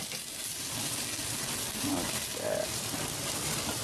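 Sauce-basted chicken drumsticks sizzling on the grate over hot lump charcoal in a kamado grill, a steady hiss with fine crackles.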